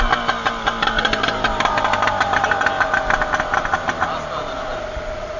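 Yamaha Enduro outboard motor running with a rapid, uneven popping; its note sinks slowly and it fades away near the end.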